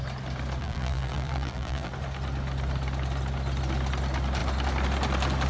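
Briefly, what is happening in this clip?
Komatsu D20A small crawler dozer's diesel engine running steadily, with its steel tracks clanking and rattling, growing louder as the dozer comes close.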